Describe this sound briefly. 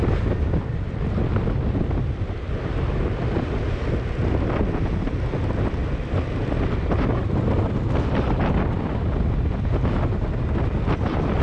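Steady wind noise buffeting the microphone of a camera on a moving motorcycle, with low road and vehicle rumble beneath and gusts rising and falling.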